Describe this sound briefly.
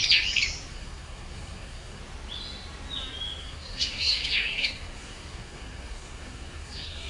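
Wild songbirds singing in woodland.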